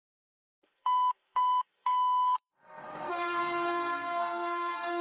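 Three loud beeps at one steady pitch, two short and one longer, then a fire engine's air horn blowing a steady, unbroken chord of several tones, sounded to clear traffic on an emergency response.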